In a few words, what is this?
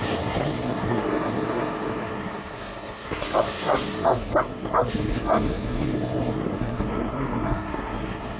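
dog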